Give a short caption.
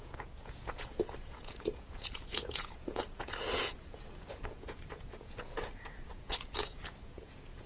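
Close-miked eating: crisp papad crunched in loud bites.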